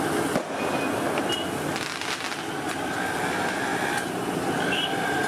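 Metal spatula scraping and tapping on a large flat iron tawa as egg bhurji is stirred and chopped in sizzling oil, with one sharp clank under half a second in.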